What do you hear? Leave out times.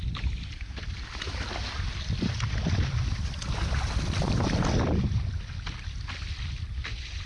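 Wind buffeting the microphone and water slapping against a kayak's hull on a choppy sea.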